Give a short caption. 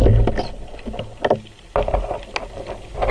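Underwater sounds of a speargun and its rig.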